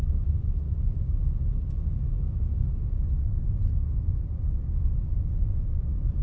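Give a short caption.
Car interior noise while driving: a steady low rumble of engine and tyres heard from inside the cabin.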